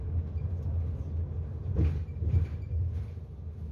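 Steady low rumble of a city bus on the move, heard from inside the cabin, with rattles and a sharp clunk about two seconds in.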